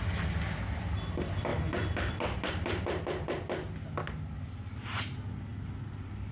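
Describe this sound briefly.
Woodworking machinery humming steadily.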